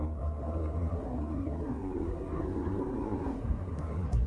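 BMW M3 engine at full throttle on a race track, revs climbing steadily from about 4,500 to over 6,000 rpm, heard from inside the cabin. The pitch falls away about three and a half seconds in as the revs drop.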